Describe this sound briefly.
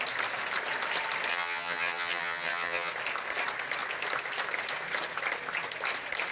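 Audience applauding.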